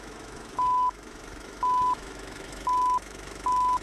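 Film-leader countdown beeps: short, high, single-pitch beeps about once a second, four of them plus the tail of one as it begins, over a steady background hiss and hum.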